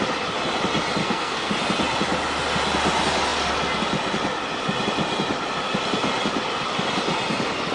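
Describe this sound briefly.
Electric-hauled container freight train passing close by.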